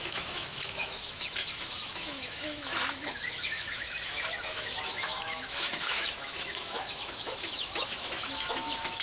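Chickens clucking in the background, with scattered sharp clicks and crackles from the grill.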